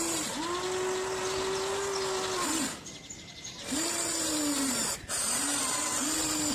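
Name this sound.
RC excavator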